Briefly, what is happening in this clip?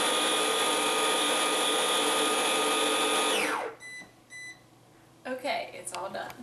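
Baby Breeza steamer-blender's motor blending freshly steamed sweet potato into puree, a loud, steady whine.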